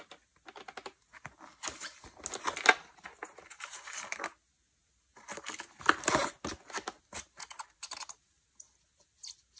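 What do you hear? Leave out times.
Cardboard and plastic packaging handled by gloved hands.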